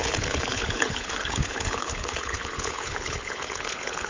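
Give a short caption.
Water pouring from a plastic jug into a hanging plastic glucose bottle that serves as a drip feeder for vegetable plants; the steady pour slowly gets quieter.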